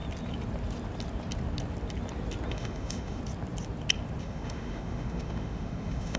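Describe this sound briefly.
A cat chewing and smacking wet food close to the microphone: a quick, irregular run of small wet clicks.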